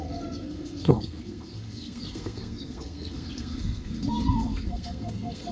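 Zebra doves cooing in quick runs of short, evenly spaced notes, with many high chirps from other caged birds over them. A single sharp knock sounds about half a second in.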